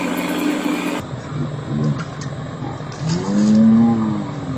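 A steady low hum cuts off about a second in. Then a man gives a short wordless call, and then one long drawn-out call that rises and falls in pitch, as a hooked catfish splashes at the surface beside the boat.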